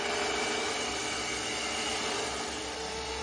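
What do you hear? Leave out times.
WS-L1530A automatic CNC wood lathe running, its spinning abrasive brush wheel sanding a turned wooden spindle: a steady mechanical hum with a held tone over a rubbing hiss.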